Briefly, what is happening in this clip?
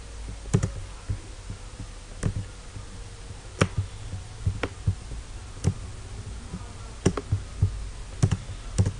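Computer mouse and keyboard clicks.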